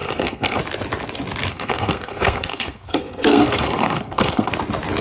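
Plastic poly mailer bag crinkling and rustling as it is cut with scissors and pulled open by hand, with irregular crackles and a louder burst about three and a half seconds in.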